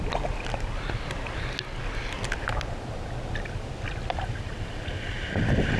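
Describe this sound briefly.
Water moving around a camera held underwater while swimming: muffled sloshing and gurgling over a low rumble.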